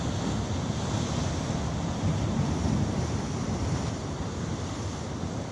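Sea surf breaking and washing over shore rocks, a steady rushing noise.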